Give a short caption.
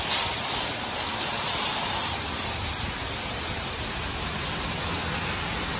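LaserWash M5 touchless car wash spraying the car with high-pressure water jets from the overhead gantry's arm: a loud, steady hiss of water.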